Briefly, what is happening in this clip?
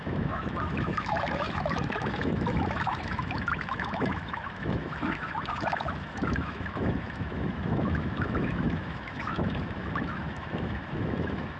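Water sloshing and splashing in a plastic tub as a hand reaches in and lifts a submerged cordless reciprocating saw out, water streaming and dripping off the saw back into the tub.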